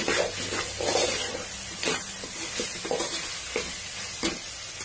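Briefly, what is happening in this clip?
Chopped tomatoes and green peas sizzling as they fry in hot oil in a metal pot, with a metal ladle scraping and clicking against the pot as they are stirred.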